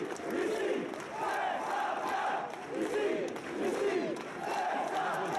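Rugby stadium crowd cheering and shouting after a home try, many voices at once, swelling in repeated waves.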